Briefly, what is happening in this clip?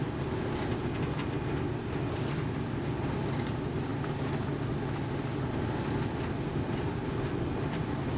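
Four Wright R-1820 Cyclone nine-cylinder radial engines of a Boeing B-17G Flying Fortress running steadily as the bomber rolls along the runway, heard from inside its Plexiglas nose.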